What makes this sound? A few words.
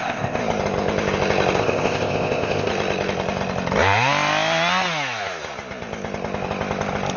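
chainsaw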